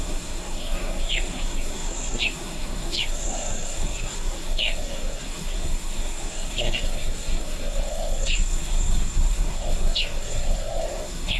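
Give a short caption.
Wild birds calling.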